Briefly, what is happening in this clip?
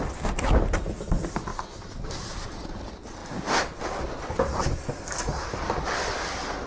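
Large cardboard shipping box being handled and opened: flaps and walls scraping and rustling as it is worked off the foam-packed contents.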